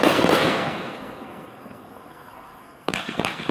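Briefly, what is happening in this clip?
Brothers Pyrotechnics Icon 500-gram cake firing its shots: sharp launch reports and aerial breaks, often two or three close together, each fading off.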